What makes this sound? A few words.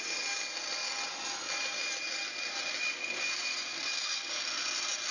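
bandsaw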